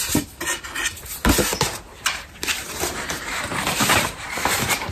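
Paper greeting cards and envelopes being handled: soft rustles and scattered light taps, with one sharper tap about one and a half seconds in.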